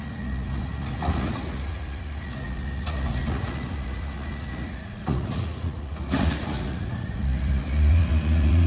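Garbage truck engine running as the truck approaches slowly, growing louder over the last couple of seconds. Two brief sharp noises come in the middle.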